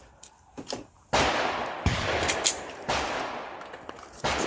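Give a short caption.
A string of handgun shots.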